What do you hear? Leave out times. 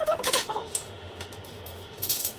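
Sped-up, fast-forwarded sound of the plastic cap on a marble soda bottle being worked open: a string of sharp plastic clicks and taps.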